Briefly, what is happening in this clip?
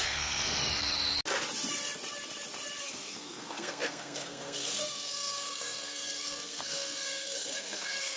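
Angle grinder with a flap sanding disc running against the cut edges of stainless steel welded wire mesh, grinding off the sharp ends. The whine and grinding hiss swell and dip as the disc is pressed on and eased off.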